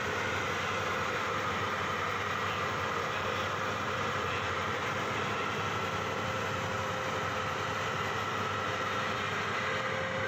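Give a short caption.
Maxxi Bimo 110 Plus rice combine harvester running steadily as it cuts and threshes standing rice: an even machine noise with a steady tone through it.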